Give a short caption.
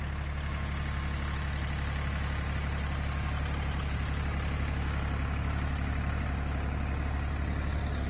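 Yanmar YM1802 compact tractor's diesel engine running steadily while pulling a single-furrow plough through the soil.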